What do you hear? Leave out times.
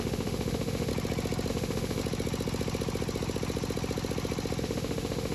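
Engine-driven homemade circular sawmill running steadily, its large blade ripping lengthwise through a teak log, over a fast, even engine beat.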